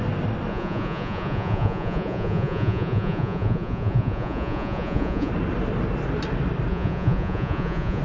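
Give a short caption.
Twin rear-mounted turbofan engines of a Bombardier CRJ900 at takeoff power during the takeoff roll.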